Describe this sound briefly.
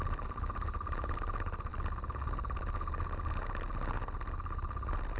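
Outrigger fishing boat's engine running steadily with a constant whine and low rumble, under wind and rushing sea.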